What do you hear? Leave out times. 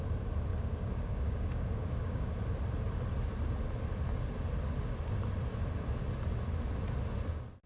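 Steady rushing of fast-flowing river water below a waterfall, heavy in the low rumble.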